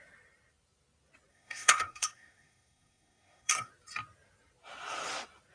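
Metal parts of a Duncan parking meter mechanism clicking and clinking as it is handled: two sharp clicks about two seconds in, with a short metallic ring, and two more near the middle. A brief scraping sound follows near the end.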